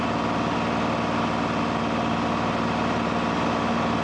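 Cessna 182's single piston engine and propeller running steadily in flight, heard from inside the cabin as a constant low hum under a rush of air noise.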